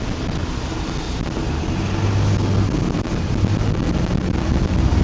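Car cabin noise while driving in city traffic: a steady low rumble of the engine and tyres heard from inside the car, with a low hum that swells a few times.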